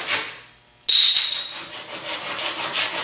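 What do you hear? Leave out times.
Thin-bladed handsaw cutting wooden shims flush with the edge of a planer sled, with rapid saw strokes in three runs separated by short breaks.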